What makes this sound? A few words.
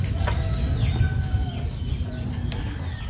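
rooster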